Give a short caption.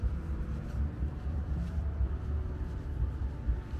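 Outdoor city street ambience: road traffic on a boulevard with a steady, uneven low rumble.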